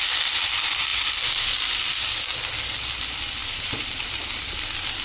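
Hot olive oil sizzling in a non-stick frying pan as grated coconut is tipped in; the sizzle is loudest at first and dies down over the next few seconds to a quieter, steady frying.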